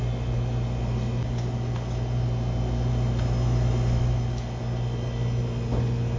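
Steady hum of kitchen machinery: a low drone with several steady tones above it, unchanging throughout.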